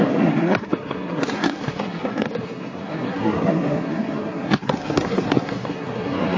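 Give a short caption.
Aerial firework shells bursting in a display: many sharp bangs come one after another.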